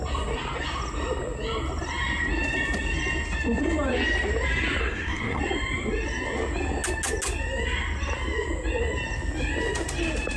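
Domestic pigeons cooing, with short higher bird chirps over them. Two sharp clicks about seven seconds in, and the sound cuts off suddenly near the end.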